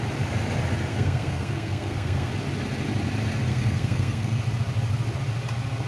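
A steady low mechanical hum with an even hiss over it.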